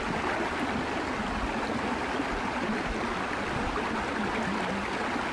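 Shallow, clear rocky stream running over stones, a steady babbling flow.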